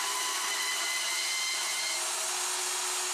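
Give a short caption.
Portable band saw cutting steel plate, a steady whir with a high metallic whine.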